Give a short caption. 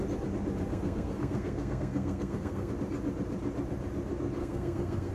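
Amtrak passenger train running at speed, heard from inside the rear car: a steady rumble of wheels on rail.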